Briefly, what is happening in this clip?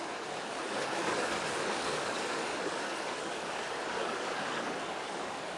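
Waves washing on the shore.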